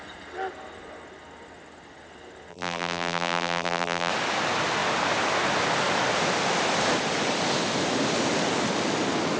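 Sea surf breaking and washing up a shingle beach: a loud, steady rush that starts suddenly about two and a half seconds in, after a quiet stretch.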